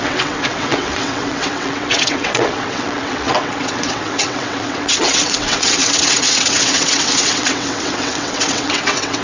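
Light clicks and knocks of a folding aluminium clean-room hood frame being handled and set in place, over a steady low hum. About halfway through, a rustle lasting a couple of seconds.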